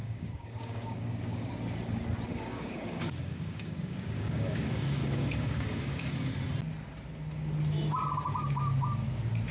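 Caged zebra doves (perkutut) calling, with a short rapid trill of notes near the end, over a low steady motor hum.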